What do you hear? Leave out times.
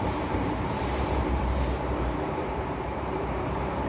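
Hong Kong MTR M-Train heard from inside the car while running.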